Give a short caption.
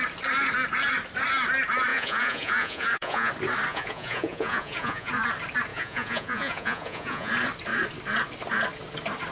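A group of pigs eating from a trough: rapid, dense chomping and smacking with grunts.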